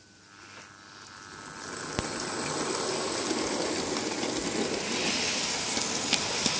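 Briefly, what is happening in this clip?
Heljan OO gauge Class 47 model locomotive running on sectional track with its wagons.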